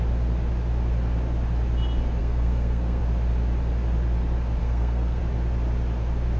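Steady low hum with a constant hiss: room tone from the hall or the recording chain, with no one at the lectern. A faint short high tone sounds briefly about one and a half seconds in.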